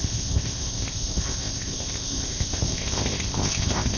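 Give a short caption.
Hoofbeats of a horse moving over sand arena footing: a continual run of soft, quick thuds.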